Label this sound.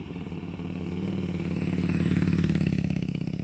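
motorcycle engine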